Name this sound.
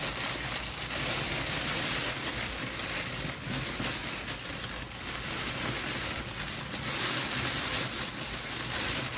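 cellophane wrap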